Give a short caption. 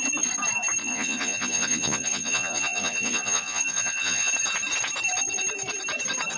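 Brass hand bells (puja ghanti) rung without pause during a Hindu aarti, a steady high ringing, with hand clapping and voices beneath.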